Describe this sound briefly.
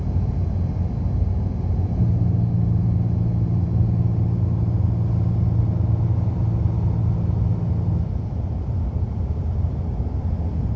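Engine and road noise heard from inside a large vehicle's cab cruising on a highway.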